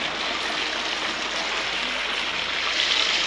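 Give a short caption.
Water falling over an artificial concrete-rock garden waterfall into a pond.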